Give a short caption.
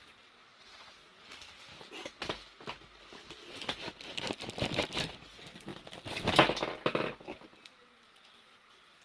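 Paper and plastic packaging being handled.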